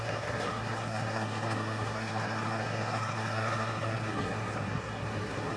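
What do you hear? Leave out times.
Diesel engine of narrow-gauge locomotives TU6D and ESU-2a running steadily with an even hum as the pair move slowly away along the track.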